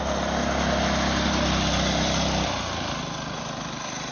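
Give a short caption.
Go-kart's small engine running as the kart drives along a gravel road, with tires on gravel.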